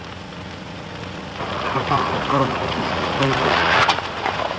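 Worn old film soundtrack: a steady low hum, then about one and a half seconds in a louder rain-like hiss with crackling clicks and faint voices under it.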